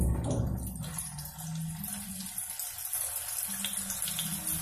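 Poha-and-potato pakoras sizzling in hot oil in an iron kadhai, a steady hiss with small crackles, as a fresh piece of dough is dropped in at the very beginning.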